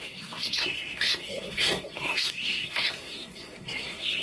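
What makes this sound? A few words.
birds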